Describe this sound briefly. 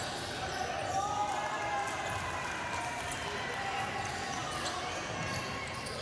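Basketball game in a large echoing gym: a ball bouncing on the hardwood floor, players' shoes squeaking briefly, and players and onlookers calling out over the play.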